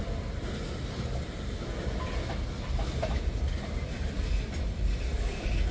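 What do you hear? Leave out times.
Norfolk Southern manifest freight train's tank cars and a boxcar rolling past: a steady low rumble of steel wheels on rail, with scattered clicks as the wheels cross rail joints.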